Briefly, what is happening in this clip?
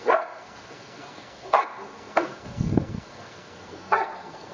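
German Shepherd dog barking at a helper in the blind, the hold-and-bark exercise of IPO protection work.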